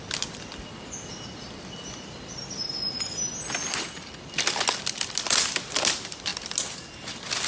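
Footsteps crunching and crackling through dry leaf litter and twigs on the forest floor, starting about halfway in. Faint high bird chirps in the quieter first half.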